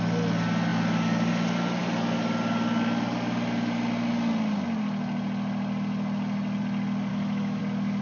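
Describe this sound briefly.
Kubota BX2380 sub-compact tractor's three-cylinder diesel engine running as the tractor is driven slowly.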